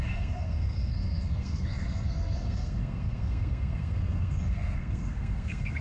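Small birds chirping over a steady low background rumble: a quick run of high, repeated chirps about a second in, and a short burst of chirps near the end.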